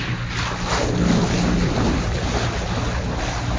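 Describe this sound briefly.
Wind buffeting the microphone aboard a moving sailboat, with water rushing along the hull and a steady low hum underneath.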